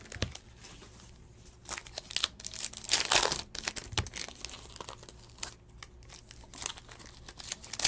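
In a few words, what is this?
foil wrapper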